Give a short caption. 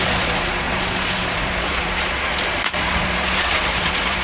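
Bubble wrap crinkling and rustling as hands pull it off a parcel.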